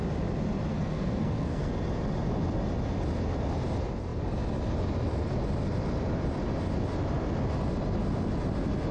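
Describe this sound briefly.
Steady road noise of a vehicle travelling at speed: a continuous rush of wind and engine and tyre noise, heaviest in the low end.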